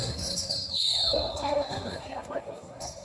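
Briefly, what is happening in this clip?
Basketball bouncing on a hardwood gym floor during play, a string of separate bounces, among indistinct shouts and voices from players and spectators in a large gym.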